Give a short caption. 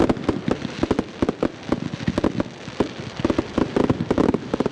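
Aerial fireworks bursting in a dense, unbroken barrage.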